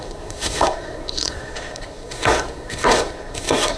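Butcher knife chopping an onion on a wooden cutting board: four separate sharp knife strikes at uneven intervals.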